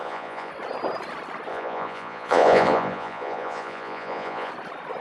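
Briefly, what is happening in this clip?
Horizontal pillow-type flow wrapping machine running with a steady mechanical whir and clatter.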